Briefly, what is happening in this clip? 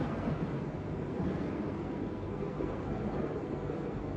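Underwater ambience: a steady rushing wash of water noise.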